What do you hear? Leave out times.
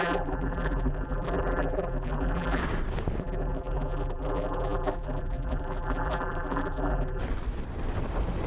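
Skis sliding and scraping over hard-packed snow at speed, with wind buffeting the microphone.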